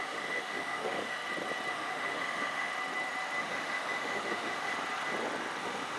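Level-crossing warning bells ringing with a steady high tone while the barrier arms swing up, fading out about five and a half seconds in, over steady wind and outdoor noise.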